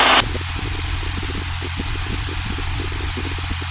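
Steady, dull drone of a Cirrus SR20's single piston engine and propeller heard inside the cockpit, throttled back to about 50% power. The higher sounds drop away about half a second in, leaving only a low hum.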